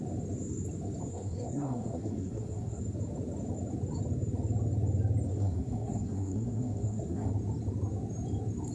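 Soft, uneven handling noise of thick t-shirt yarn being worked with a metal crochet hook. It sits over a low steady hum and a faint, thin, high-pitched steady whine, with a sharp click right at the end.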